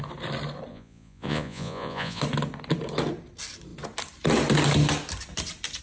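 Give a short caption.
A Moluccan cockatoo's beak knocking and pushing a hard plastic toy mirror across a stone countertop: a run of sharp clicks, taps and scrapes.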